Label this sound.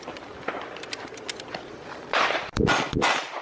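pistol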